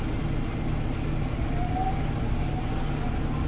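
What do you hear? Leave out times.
Scania OmniLink CL94UB city bus engine idling steadily, a constant low hum that holds the same pitch throughout.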